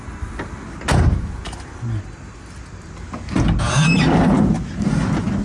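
A van's front cab door slams shut about half a second in. Later the side sliding door's latch clunks and the door rolls open along its track, scraping for about a second and a half.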